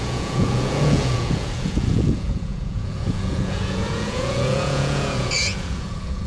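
Off-road 4x4's engine revving up and down under load as it drives through a forest puddle. A few knocks come early on, and a brief high squeal sounds about five and a half seconds in.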